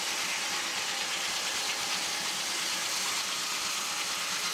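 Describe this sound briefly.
Antique circular sawmill running, with the engine that drives it going steadily throughout.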